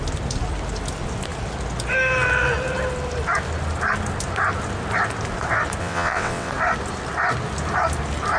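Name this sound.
dog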